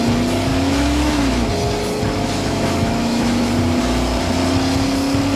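Vehicle engine sound: a steady humming drone that dips in pitch about one and a half seconds in, then holds level.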